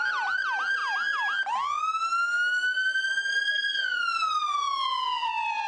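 Ambulance siren, loud. It starts on a fast yelp, with a second, slower rising siren tone under it. About one and a half seconds in it switches to a slow wail that rises for about two seconds, then falls slowly.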